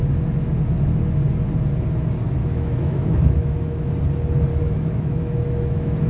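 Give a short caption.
Cabin noise inside a Trolza-5265 Megapolis trolleybus under way: a steady low rumble from the body and tyres with a thin, even electric whine from the traction drive.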